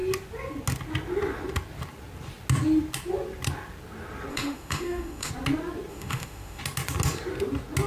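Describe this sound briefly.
Hook pick and tension wrench single-pin picking a brass mortise cylinder: irregular sharp metallic clicks and taps as the pick lifts the pins and they set under tension.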